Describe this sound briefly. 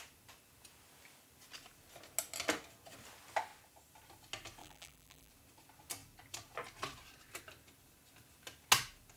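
Irregular plastic clicks and knocks from the covers of a 3D printer's print head being screwed on and fitted into place by hand.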